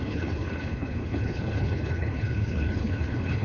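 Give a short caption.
BNSF double-stack freight train of well cars loaded with waste containers rolling past a grade crossing: a steady rumble of wheels on rail with clickety-clack over the joints. A grade-crossing bell rings over it.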